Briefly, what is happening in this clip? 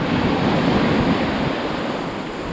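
Sea waves washing onto a shore.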